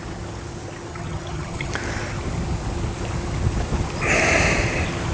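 Low rumble of wind on a clip-on microphone over open water, with a brief rustle of handling noise about four seconds in.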